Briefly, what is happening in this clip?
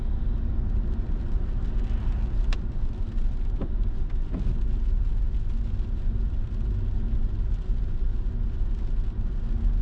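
Inside a car driving on a wet road: a steady low rumble of tyre and road noise.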